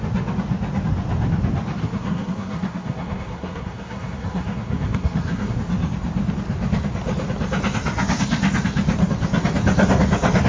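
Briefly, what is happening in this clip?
Steam locomotive 70000 Britannia, a BR Standard Class 7 Pacific, running past with a train, growing louder as it nears.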